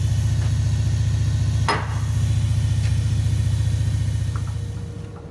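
Bench grinder running steadily while the cast-iron lathe shift fork is held against its wheel to clean it. The grinder winds down about four and a half seconds in, and a sharp hammer blow lands near the end as the fork's bronze bushing is being knocked out.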